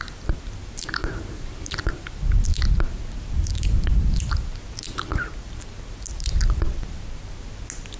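Close-miked ASMR mouth sounds: scattered wet clicks and smacks from the lips and tongue, a few each second, with low muffled rumbles at times.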